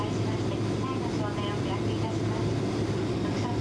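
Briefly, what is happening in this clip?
Steady interior hum of a Boeing 767-300 airliner cabin, with a faint cabin-crew announcement over the PA underneath.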